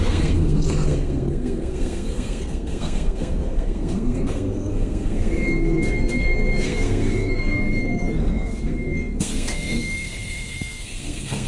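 Cabin noise of a Škoda 15Tr articulated trolleybus slowing for a stop: the electric drive's whine rises and falls in pitch over a steady rumble, with a high steady tone above it. About nine and a half seconds in comes a sudden hiss of compressed air.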